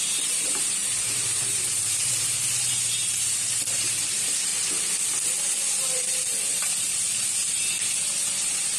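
Potatoes, cauliflower and tomato frying and sizzling in oil in a pan while a spatula stirs them. A steady sizzle runs under a few light taps of the spatula against the pan.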